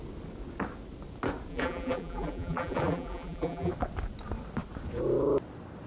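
Skateboard on concrete: a string of sharp clacks and knocks as the board is popped and slaps down during bailed flatground tricks, the loudest about two and a half seconds in. Near the end comes a short vocal cry.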